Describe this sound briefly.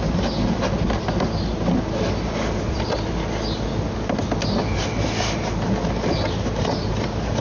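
Scattered light clicks, taps and rustling as hands work a car's plastic interior trim and cable, with a few sharper clicks.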